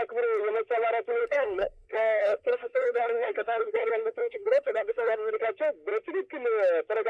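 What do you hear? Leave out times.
Speech only: a person talking over a telephone line, the voice thin and narrow-band, with a few short pauses.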